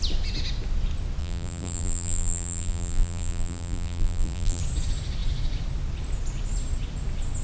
Soundscapes > Nature
Autumn Forest Ambiance in the Odenwald
This field-recording was made in the Odenwald, near the village of Hesselbach. Various birdsong can be heard, as well as the sound of a woodpecker at work. The sound of pines falling from the trees can be made out, as well as the wind. A plane passes overhead. The recording was made on 12 October 2025 at 13:12 using a Zoom H5.